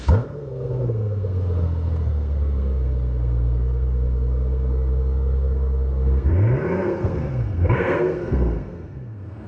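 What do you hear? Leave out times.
The 2012 Mercedes-Benz S65 AMG's twin-turbo V12 starts with a short flare and settles into a steady idle.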